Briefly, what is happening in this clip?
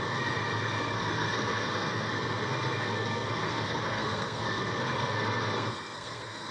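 Steady roar of a large fire burning at a train derailment.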